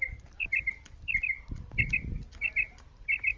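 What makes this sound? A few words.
quail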